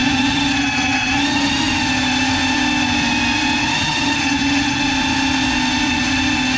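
GEPRC CineLog35 cinewhoop's brushless motors and ducted 3.5-inch propellers whining steadily in slow flight, the pitch wavering slightly with small throttle changes.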